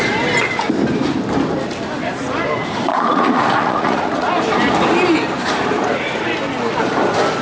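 Indistinct chatter of people in a bowling alley, with a sharp knock about half a second in.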